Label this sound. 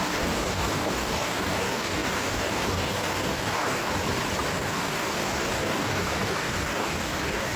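waterfall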